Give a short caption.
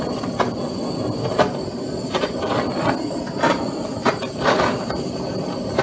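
Handheld butane torch flame running steadily with a hiss.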